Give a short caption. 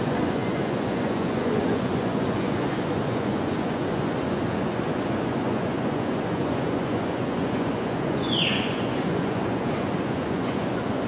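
Outdoor ambience with a steady high insect drone and a low background hum.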